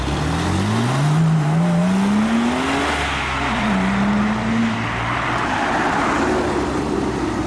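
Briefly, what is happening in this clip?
Performance car engines accelerating away, their pitch climbing and dropping back several times as they rev up through the gears.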